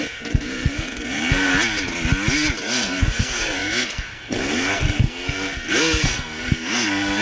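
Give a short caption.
Motocross bike engine heard from on board while riding on dirt and sand, revving up and dropping back again and again as the throttle is opened and closed.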